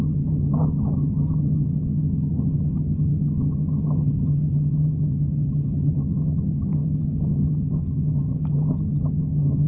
lake Kertuoja, Lithuania, paracord drone
20 meters long paracord between the trees .contact microphones capturing the drone